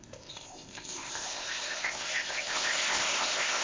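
Marinated chicken pieces dropped into hot oil in a kadai, sizzling. The sizzle starts about a second in and grows louder near the end as more chicken goes in.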